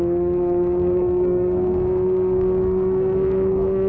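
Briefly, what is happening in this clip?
Triumph Speed Triple's inline-three engine under way at highway speed, heard from the rider's position.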